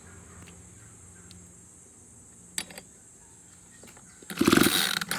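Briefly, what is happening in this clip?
Recoil starter of a Shindaiwa 685 chainsaw pulled repeatedly in two runs of about seven quick pulls each, turning the engine over without it firing. The spark plug is out of the cylinder and held to the engine in its boot, a spark check. A single sharp knock comes between the two runs.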